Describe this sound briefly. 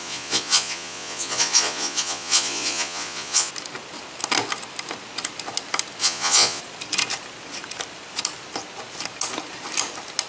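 Lock pick clicking and scraping against the pins inside a CES 5-pin euro cylinder during single-pin picking: irregular, sharp little clicks, some louder than others.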